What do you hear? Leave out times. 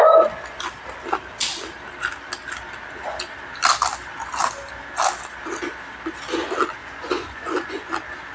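Close-up crunching of crispy fried pork skin being bitten and chewed: many sharp crackles.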